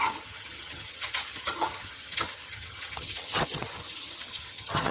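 Vadas shallow-frying in oil in a nonstick pan with a faint, steady sizzle, while a utensil clicks and scrapes against the pan several times as they are turned, the loudest knocks near the end.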